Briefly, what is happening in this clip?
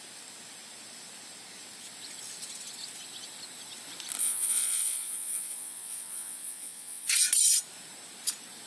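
Light clicks and handling noises over a faint steady hiss.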